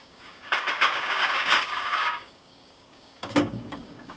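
Clattering, scraping handling noise for about a second and a half, then a single knock about three and a half seconds in, followed by a few faint clicks.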